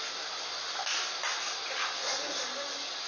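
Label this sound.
hiss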